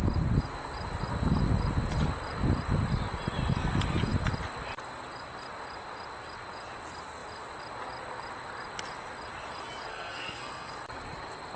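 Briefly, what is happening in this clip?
A steady, high-pitched insect chorus with a regular chirping pulse.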